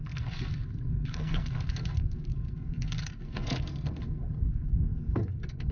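A hooked redfish splashing at the surface in several short bursts as it is reeled to the side of the boat and lifted from the water, with a sharp thump near the end, over a steady low rumble.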